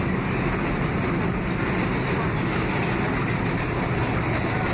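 Interior of an R160 subway car running through the tunnel: a steady rumble and hiss of wheels on rail with no change in pace.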